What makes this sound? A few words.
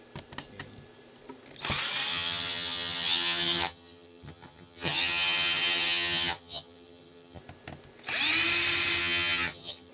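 power drill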